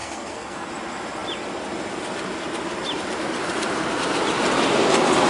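A vehicle approaching, its engine and road noise swelling steadily louder, with a small bird giving three short, high, falling chirps about a second and a half apart.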